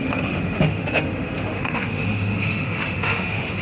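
A Toyota 4Runner's rear liftgate being unlatched and swung open: a few short clicks and knocks over a steady low hum.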